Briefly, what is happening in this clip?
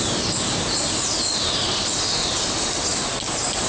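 Woodland ambience.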